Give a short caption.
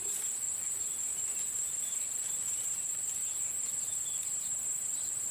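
Crickets trilling steadily at a high pitch, with a few faint clicks and rustles from hands setting a wire spring rat trap in dry grass.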